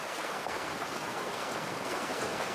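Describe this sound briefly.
Fast river current rushing and splashing steadily around a wading angler's legs, with a few short sharp clicks.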